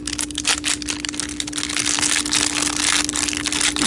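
Clear plastic wrapper around a stack of trading cards crinkling and tearing as it is worked open by hand, a rapid run of crackles.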